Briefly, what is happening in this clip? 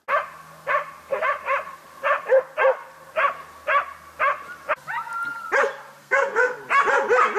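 A West Siberian Laika barking at a wild boar: sharp, repeated barks, first in short groups.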